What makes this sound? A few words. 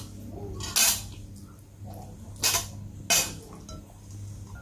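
dishes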